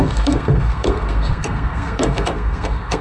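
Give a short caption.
Irregular light clicks, taps and knocks of hand tools and metal parts being handled during work on a small engine, over a low steady background rumble.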